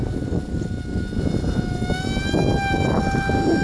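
Whine of the 1106 brushless motor and propeller of a small foam RC plane in flight, a steady high tone that steps up slightly in pitch about halfway through. Wind buffets the microphone underneath.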